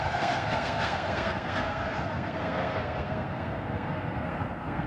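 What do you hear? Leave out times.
Boeing 777 twin jet engines at take-off thrust during the take-off roll and climb-out.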